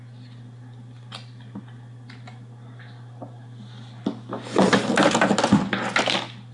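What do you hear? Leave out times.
Plastic makeup tubes and packaging being handled: a few faint clicks.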